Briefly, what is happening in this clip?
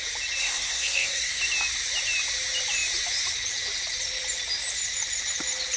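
Forest ambience: a steady high-pitched insect drone, with scattered bird chirps and a wavering lower call that comes and goes.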